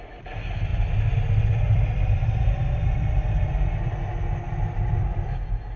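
Radio-controlled scale model Type 74 tank driving up the loading ramps onto its trailer. It makes a steady low rumbling engine-like drone with a faint wavering whine above it. The sound dips briefly just after the start, then swells and eases off near the end.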